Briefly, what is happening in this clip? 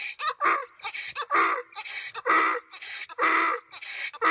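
Donkey braying.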